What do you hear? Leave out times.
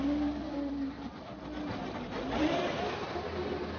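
John Deere 325G compact track loader's diesel engine running steadily under work, its pitch rising and falling as the machine grades dirt.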